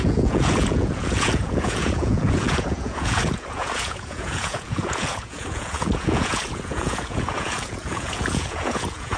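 Legs wading through knee- to waist-deep floodwater, a rhythmic swish and slosh with each stride. Wind buffets the microphone throughout.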